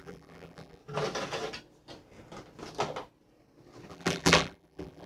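Plastic knocks and rattles as a portable washing machine's flexible inlet hose is taken out and handled against the machine's plastic body, in three short bursts.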